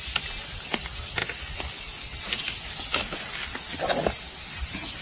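Scattered faint clicks and snips of a hand-held prototype grafting shear making whip-and-tongue cuts on a kiwifruit rootstock, over a steady high-pitched hiss.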